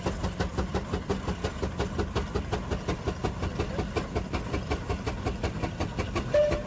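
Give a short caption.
Steam engine exhaust chuffing in a fast, steady rhythm of beats with a hiss of steam.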